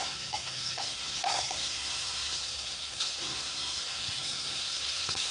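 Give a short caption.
Chicken pieces, tomatoes and spice powders sizzling in oil in a frying pan while a metal slotted spoon stirs them. Scattered scrapes and knocks of the spoon against the pan come over a steady sizzle.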